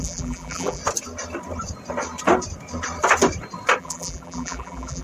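Clicks and knocks of wiring and plastic loom being handled and pushed into place in a truck's engine bay. The sharpest knocks come right at the start and about two and a half, three and a half and four seconds in.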